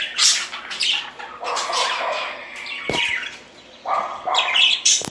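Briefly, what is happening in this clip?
Budgerigars chattering, a steady string of short calls.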